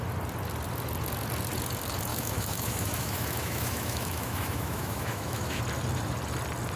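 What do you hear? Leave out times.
Steady waterfront city ambience: a low hum of distant traffic under an even wash of noise.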